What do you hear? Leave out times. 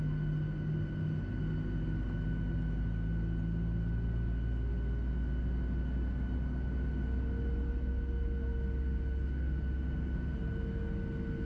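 Inside the cabin of a Boeing 737-700 while taxiing, its CFM56-7B jet engines running at idle. There is a steady, constant whine over a low drone that shifts in pitch now and then.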